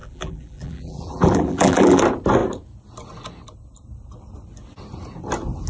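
Hands fitting small hoses into brass quick-connect fittings on an irrigation electric valve: clicks and rubbing of tubing, with a louder stretch of handling and scraping about one to two seconds in.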